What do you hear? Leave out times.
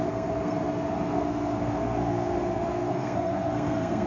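MTR M-Train metro car heard from inside the cabin, running into a station and slowing to a stop. Steady motor tones sit over the rumble of wheels on rail.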